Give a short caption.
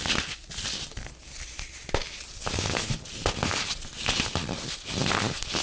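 Compressed baking soda crumbling and crunching between fingers: a dense crackling crunch with sharp snaps here and there. It comes in runs.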